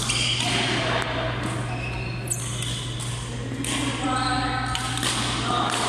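Badminton rally in a large echoing sports hall: sharp racket hits on the shuttlecock about once a second, with players' voices around them and a steady low hum beneath.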